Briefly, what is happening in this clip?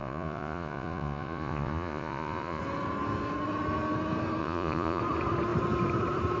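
Sur-Ron X electric dirt bike's motor whining as it pulls away.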